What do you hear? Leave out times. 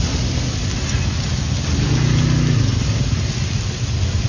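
A steady low rumble dominates, over a faint even hiss of marinated beef skewers sizzling on a charcoal grill.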